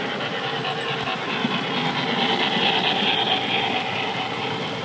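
HO-scale model freight train rolling past on its track, with a steady rattling clatter of the wheels and cars. It swells to its loudest about halfway through.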